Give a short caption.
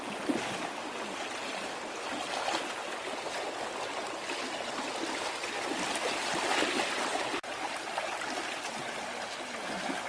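Water of a stream running steadily, with a few brief louder swells.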